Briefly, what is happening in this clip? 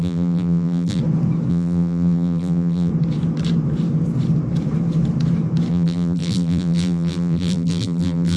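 Small clicks and scrapes of a precision screwdriver driving tiny screws into a plastic FPV drone frame while it is handled.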